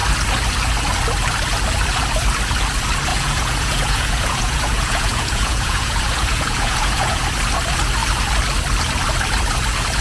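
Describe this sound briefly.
Fountain water splashing steadily and evenly: a low dome-shaped jet falling back onto the grate of its basin.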